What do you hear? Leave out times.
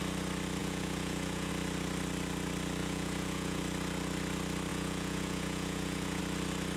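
Small engine-driven water pump running steadily at constant speed, pumping water out of the pool.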